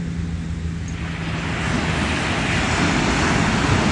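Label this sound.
ocean surf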